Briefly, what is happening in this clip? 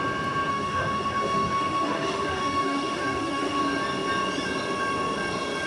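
Adelaide Metro 4000 class electric multiple-unit train running into the station, with a steady high whine made of several pitches.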